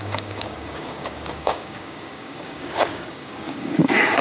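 A few sharp clicks and light handling noise from a DSLR camera body and a quick-release plate being fitted to it: one click a little over one and a half seconds in, another about three seconds in, and a cluster of small clicks and rustles near the end.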